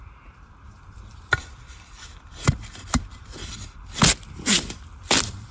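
A metal blade chopping into the soil at the base of a wild bamboo shoot to cut it free: about six irregular strikes starting about a second in, some with a dull thud, the loudest a little past the middle.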